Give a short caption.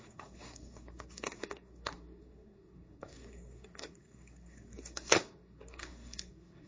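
Packaging being handled: a paper wrap rustling and crinkling as it is pulled off a keyboard case, with irregular sharp clicks and knocks from the cardboard box and case, over a faint steady hum.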